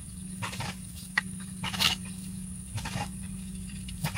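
Small plastic parts of a radio-control car clicking and scraping irregularly as they are handled and fitted together by hand, the loudest tick about two seconds in, over a steady low hum.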